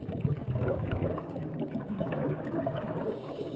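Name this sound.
scuba bubbles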